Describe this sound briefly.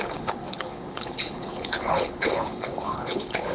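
Close-miked chewing of thick, chewy starch noodles (fen haozi) in chili oil: a constant run of wet mouth clicks and smacks, with a few longer, louder slurps.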